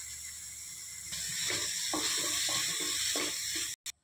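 Mashed potato and paneer stuffing sizzling in an oiled kadai while a wooden spatula scrapes and stirs it in about five strokes. The frying gets louder a little over a second in and cuts off suddenly near the end.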